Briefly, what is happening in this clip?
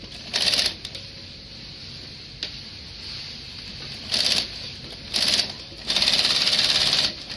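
TOPEAGLE TR-168/2 shoe sewing machine stitching a sole onto a skating shoe in stop-start runs, about ten in all.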